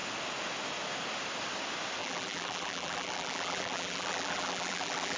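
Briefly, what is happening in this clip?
Water pouring over a small concrete weir and rushing down a shallow rocky stream: a loud, steady rush of water.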